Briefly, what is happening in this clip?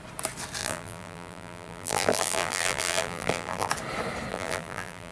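Blue masking tape being pulled off the roll, torn and pressed down by hand.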